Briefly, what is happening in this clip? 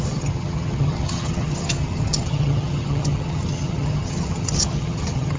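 Steady low rumble of a Shinkansen bullet train's cabin at speed.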